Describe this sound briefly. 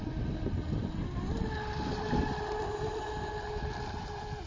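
Brushless electric motor of a radio-controlled hydroplane boat (a 3670-size 2650kv motor on a flexible shaft and propeller) running at speed, a steady high-pitched whine over the hiss of water spray.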